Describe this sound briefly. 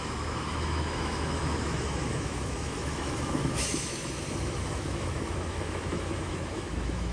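Heavy trucks' diesel engines labouring through mud: a steady low rumble.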